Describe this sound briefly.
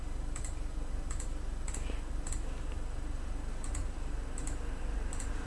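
Computer mouse clicking.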